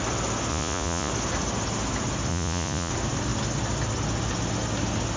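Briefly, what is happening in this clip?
Diesel engines of a sugarcane harvester and the tractor hauling its cane wagon, running steadily under load while cutting and loading cane: a steady low hum under a hiss.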